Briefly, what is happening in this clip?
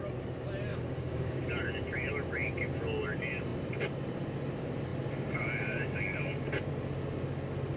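Steady drone of a pickup truck's engine and tyres inside the cab while climbing a long hill, with bursts of indistinct, thin-sounding talk like two-way radio chatter coming and going throughout.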